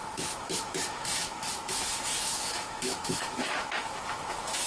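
A hand brush sweeping casting sand off a freshly cast aluminium table top that is still in its sand mould. The brush makes short, irregular scrubbing strokes, a few of them louder.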